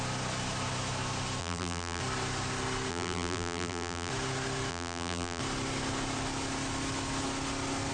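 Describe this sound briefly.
Motorboat engine, warmed up, opened up to full throttle.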